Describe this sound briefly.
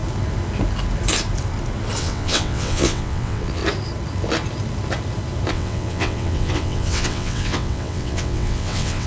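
Close-miked chewing of a mouthful of taco salad: a run of crisp crunches and wet mouth clicks.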